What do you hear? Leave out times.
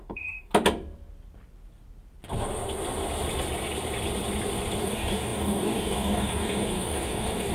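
Insignia top-load washing machine starting its quick wash: a short beep and a sharp click.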